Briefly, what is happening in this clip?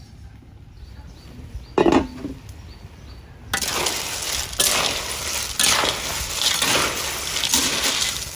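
Sea snail shells clattering and scraping against a metal wok as they are stirred with a spatula.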